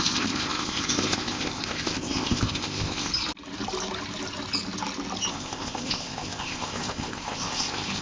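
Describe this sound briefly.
Steady trickling, running-water noise.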